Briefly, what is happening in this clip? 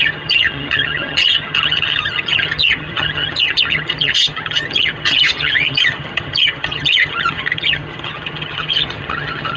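Several budgerigars chirping and chattering in quick, short chirps.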